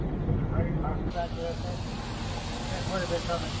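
Ready-mix concrete truck's diesel engine running steadily as a low rumble, with faint voices of the crew. About a second in, a steady hiss joins it.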